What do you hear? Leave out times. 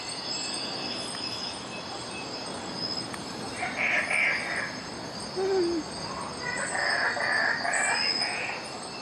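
Outdoor ambience: a steady, high, faintly pulsing chirring like crickets.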